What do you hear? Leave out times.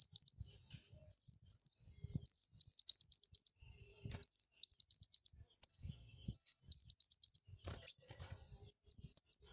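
Kolibri wulung (Van Hasselt's sunbird) singing: fast, high-pitched phrases of rapid notes, repeated almost without a break and separated by short pauses. Faint low knocks sound underneath.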